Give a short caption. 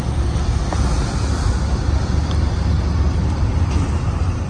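Steady low rumble of vehicle traffic.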